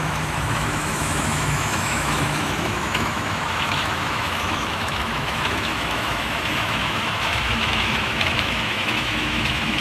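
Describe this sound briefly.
Model railway train running on the track.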